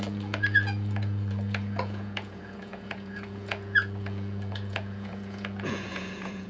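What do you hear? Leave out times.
Scattered light clicks and taps of small objects being handled.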